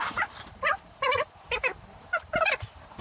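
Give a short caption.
Telescope tripod and kit being handled and unpacked: a string of clicks and knocks.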